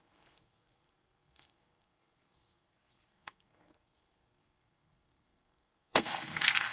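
A single shot from a 7x57 mm Mauser rifle: one sudden loud crack about five and a half seconds in, trailing off over about a second. It is a sighting-in shot to zero the rifle's open sights.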